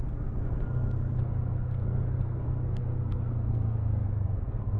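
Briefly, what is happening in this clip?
Yamaha MT25 parallel-twin motorcycle engine running under way, its note dropping and rising a few times with the throttle.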